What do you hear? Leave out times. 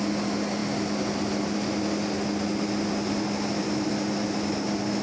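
MTR M-Train metro car running through a tunnel, heard from on board.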